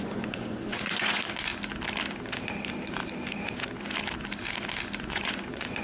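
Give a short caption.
Clear plastic food bag crinkling and rustling as it is handled and tipped.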